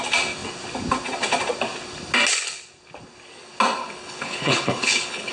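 A handful of sharp metallic clinks and knocks from a tool and small parts being handled against a lawnmower engine, with a brief lull about two and a half seconds in.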